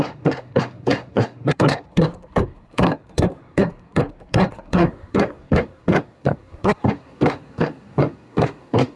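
Wooden pestle pounding garlic and galangal in a mortar: steady, even strikes, about two and a half a second.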